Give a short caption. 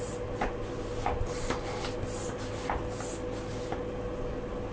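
Gloved hands working over a knobby mountain-bike tire, with irregular scrapes and clicks of glove on tread, over a steady hum.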